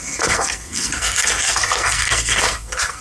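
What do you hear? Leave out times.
Paper crackling and tearing in a run of short, irregular rustles as a freshly glued wooden ship-model frame is peeled off the paper pattern that the glue has stuck to.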